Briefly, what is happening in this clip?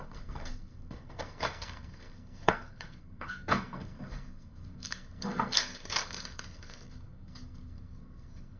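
Cardboard retail box and foil-wrapped Upper Deck hockey card packs being handled and opened: rustling and crinkling of wrappers with a few sharp snaps and clicks.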